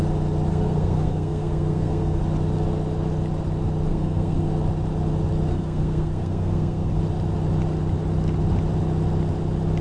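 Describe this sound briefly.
2006 Ducati Monster 620's air-cooled L-twin engine running steadily while the motorcycle is ridden.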